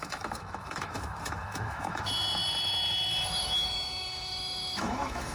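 Mercedes 420SEL's 4.2-litre V8 being cranked by its starter motor after a few clicks from the cabin controls. A steady whine runs for about three seconds and cuts off suddenly; the engine, which has a misfire, will not stay running.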